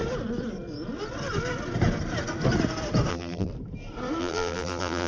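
Electric drive motor and gearbox of a 1:10 Reely Free Men RC rock crawler whining, its pitch rising and falling with the throttle. The tyres and chassis crunch and knock over rocks and gravel, with a few sharper knocks in the middle.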